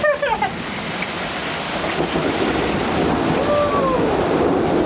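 Heavy tropical-storm rain pouring down, a dense, steady hiss, with a brief shout near the start.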